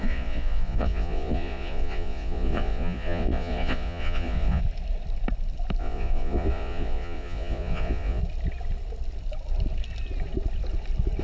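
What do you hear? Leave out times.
Underwater water sound heard through a submerged camera housing: a muffled low rumble and gurgling with scattered sharp clicks and crackles.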